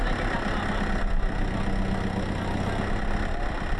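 Tractor diesel engine running steadily close by.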